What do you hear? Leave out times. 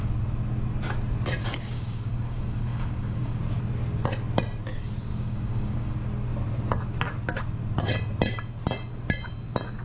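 A metal ladle clinks and scrapes against a steel wok as champon broth is stirred and poured into a bowl, over a steady low kitchen hum.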